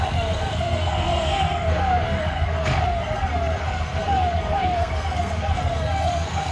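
Fire engine siren sounding a fast repeating falling wail, about two sweeps a second, over a steady low engine rumble.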